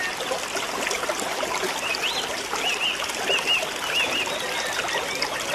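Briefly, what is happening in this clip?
Steady rushing noise like running water, with faint, short high chirps now and then.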